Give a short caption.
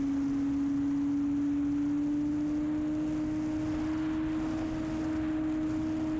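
RC model airplane's engine and propeller heard from the plane's onboard camera, running at a steady pitch with wind rushing past.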